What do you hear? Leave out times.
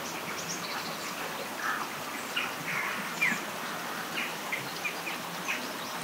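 Dawn chorus.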